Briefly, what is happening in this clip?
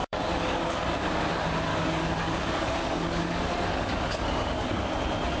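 Sawmill flat-belt drive running.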